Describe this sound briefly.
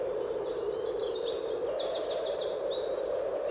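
Forest ambience fading in: birds calling in quick series of high chirps over a steady low rushing background.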